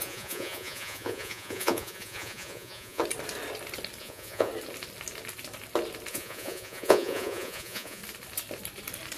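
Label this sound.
frying egg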